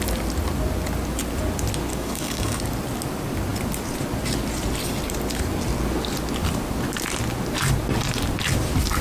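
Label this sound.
slime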